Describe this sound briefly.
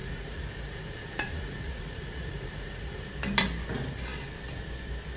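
A slotted serving spoon knocking and scraping against a metal cooking pot and a ceramic bowl as stew is dished out: a few separate clinks and knocks.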